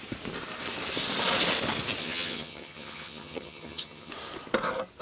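Rustling and crunching as a person moves out of a tent and steps across snow, loudest for about a second near the start, with scattered crackles from a wood fire in a small fire pit. A short pitched sound comes about four and a half seconds in.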